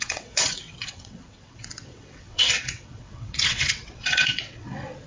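Quail eggshell being cracked and torn open by hand: a handful of short, crisp crackles spread over a few seconds.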